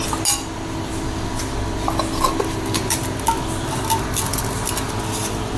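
Hand kitchen-work sounds as oiled wheat chapati dough is handled and folded on a counter: scattered light clicks and clinks, a sharper one about half a second in, over a steady low hum.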